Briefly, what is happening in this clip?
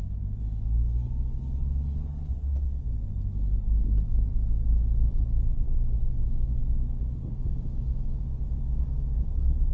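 Car engine and road rumble heard inside the cabin while driving.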